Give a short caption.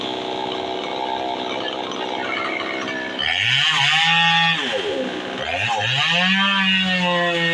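Petrol chainsaw running at high revs, cutting into the base of a tree trunk. Its engine pitch drops sharply and climbs back up several times.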